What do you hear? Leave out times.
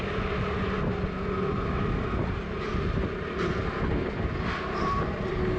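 Vehicle engine running steadily, with wind buffeting the microphone.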